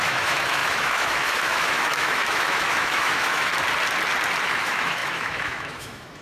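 Audience applauding in a large hall, a dense, even clapping that dies away over the last second or so.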